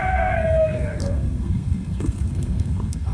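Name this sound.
rooster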